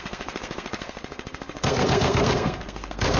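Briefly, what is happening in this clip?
Long bursts of rapid automatic gunfire, one run after another.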